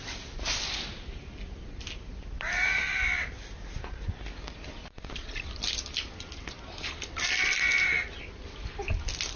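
An animal calls twice, each a drawn-out pitched call under a second long, about five seconds apart. A loud thump comes between them, with scattered small clicks throughout.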